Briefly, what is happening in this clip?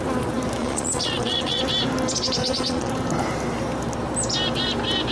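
Honeybees buzzing steadily around an open top-bar hive.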